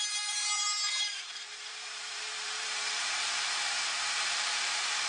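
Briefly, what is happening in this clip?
A DIY CNC mill's spindle cutter machining a circle into a wooden board: a steady cutting and rasping noise.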